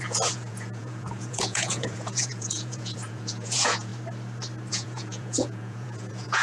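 Scattered soft clicks, taps and rustles from someone handling things at a desk, over a steady low hum.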